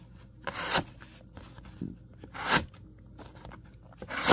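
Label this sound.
knife cutting cardboard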